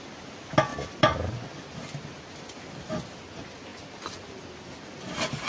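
Glasswool packing being twisted and pushed by hand into the metal tube of a motorcycle exhaust silencer: a fibrous rustling and scraping, with a few sharp metallic clicks and knocks, the loudest about a second in.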